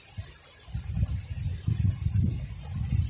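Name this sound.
rushing noise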